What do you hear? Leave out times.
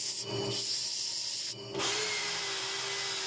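Wood lathe running while a power drill with a sanding disc sands the spinning bird cherry workpiece: a steady hiss of abrasive on wood under the drill motor's whine, which shifts in pitch.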